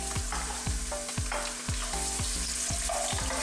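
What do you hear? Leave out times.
Chopped red onions tipped into about a centimetre of hot oil in a pan, sizzling as they start to fry.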